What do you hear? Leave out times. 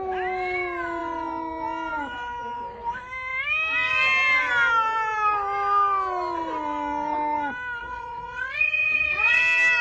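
Orange-and-white cat yowling.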